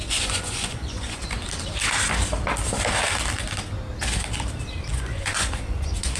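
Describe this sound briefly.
Paper pages of a ring-bound project file turned and handled several times, each turn a short rustling sweep of paper.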